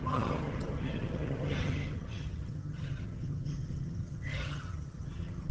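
A woman breathing hard after exercise, with a few audible puffs of breath, over a steady low hum.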